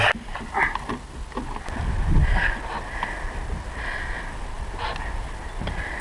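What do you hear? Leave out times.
Wind rumbling on an outdoor camera microphone, with a few faint knocks and clicks.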